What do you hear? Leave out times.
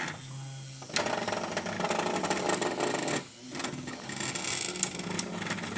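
Hexbug Nano v2's vibration motor buzzing as the little bug skitters and rattles along the plastic track.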